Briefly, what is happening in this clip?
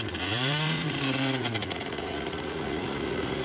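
Dirt bike engine under way, its pitch rising and falling with the throttle.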